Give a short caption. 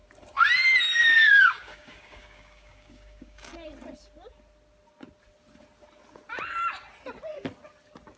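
Young children's voices: scattered chatter and calls.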